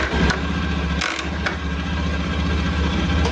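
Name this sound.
scooter kick-starter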